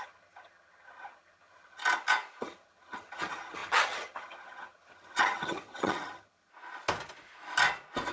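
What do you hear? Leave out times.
Threading die in a hand die stock being turned on a steel rod held in a bench vise, cutting a thread for a keel bolt: scraping strokes and metallic clicks.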